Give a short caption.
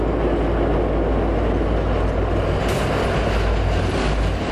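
VIA Rail passenger train passing on a steel trestle bridge overhead.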